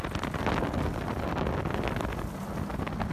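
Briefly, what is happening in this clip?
A vehicle's engine running while driving, its low note shifting a little, with wind buffeting the microphone.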